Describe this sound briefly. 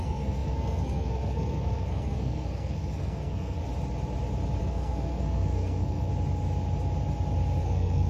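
Steady low rumble of a vehicle travelling at motorway speed, heard from inside: engine and road drone with a faint steady whine and tyre noise on the wet road surface.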